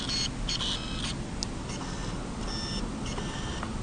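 Autofocus motor of a Rokinon 50mm f/1.4 AF lens, picked up by a lavalier microphone placed on the lens, buzzing in a series of short, high-pitched bursts as it drives focus. Its autofocus is noisy.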